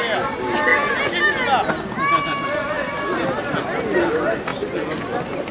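Distant, high-pitched children's voices calling and shouting across a football pitch, several overlapping calls with no clear words.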